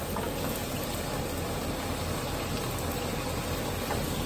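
Shrimp frying in a saucepan on a gas burner, a steady sizzling hiss from the hot oil.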